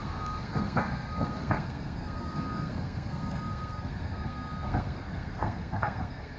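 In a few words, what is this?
bulldozer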